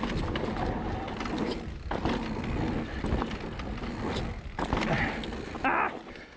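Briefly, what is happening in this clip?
Mountain bike riding down a dirt trail: steady rumble of tyres on the ground, with the rattle and knocks of the bike over roots and bumps.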